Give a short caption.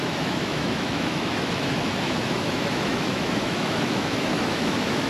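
Steady rush of Manavgat Waterfall, a broad, low river cascade of white water pouring over a wide rock ledge, an even, unbroken roar of falling water.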